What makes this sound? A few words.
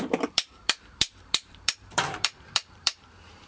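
metal striking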